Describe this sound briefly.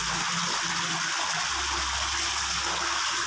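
Water gushing steadily from a pipe into a fish tank and splashing onto the surface.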